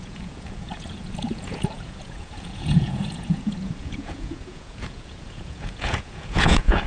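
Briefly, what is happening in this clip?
Water sloshing and splashing at the surface, picked up by a camera held at the waterline, as a snorkeler's fins kick and churn the water.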